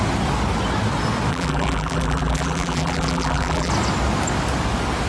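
Steady outdoor background noise, a low rumble under an even hiss, with a few faint high clicks and a brief run of quick faint ticks around the middle.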